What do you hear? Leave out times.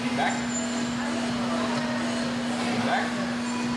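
Steady humming gym background noise.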